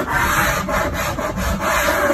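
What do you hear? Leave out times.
Soft pastel being worked across paper.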